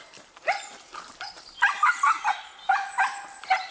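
A dog barking in a quick series of short, high-pitched yelps, about eight in all, some coming in close pairs.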